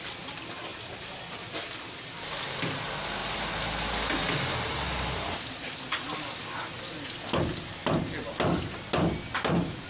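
Hot oil sizzling and bubbling around glutinous rice doughnuts deep-frying in a wide steel pan while a wire skimmer stirs them. In the last few seconds there is a series of sharp knocks, about two a second.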